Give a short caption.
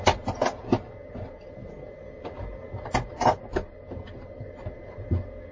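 Small metal hardware being handled.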